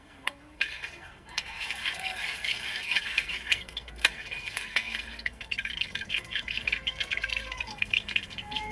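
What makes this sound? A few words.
frying oil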